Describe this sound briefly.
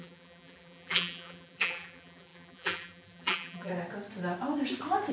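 Wall switch for a ceiling fan clicked sharply several times without the fan starting, with quiet talk underneath.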